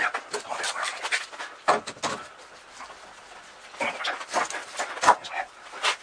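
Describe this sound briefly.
Steel F-clamps being set on epoxy-glued wooden mast staves: irregular knocks and clicks of clamp bars and jaws against the timber. Between them, gloved hands rub along the wood, wiping and spreading epoxy.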